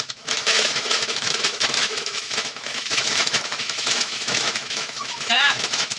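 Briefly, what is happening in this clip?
Dry dog kibble rattling and pouring as it is scooped from a large bag into a hard plastic container, a dense crackling clatter of many small pellets.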